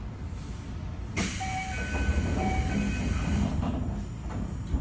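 Toei 5300 series subway train with Mitsubishi GTO-VVVF control, heard from inside the car: a steady low running rumble. About one and a half seconds in, a sudden loud hiss starts and lasts about two seconds, with short steady tones sounding twice over it.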